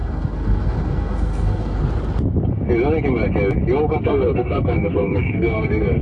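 Steady rushing noise of muddy floodwater pouring across a road. From about two and a half seconds in, a man speaks over the noise.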